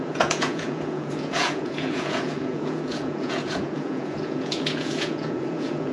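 Fingers pressing cookie dough into the cups of a metal muffin tin: soft squishes with scattered light clicks and taps against the pan, over a steady low hum.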